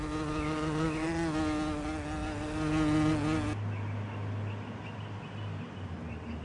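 A small flying insect, a fly or bee, buzzing close to the microphone: a pitched drone that wavers slightly. About four seconds in it drops to a fainter, lower hum, which cuts off just before the end.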